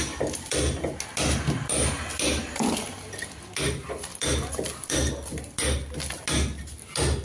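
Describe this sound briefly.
Hammer striking a steel chisel against brick, cutting a groove in the wall for electrical wiring.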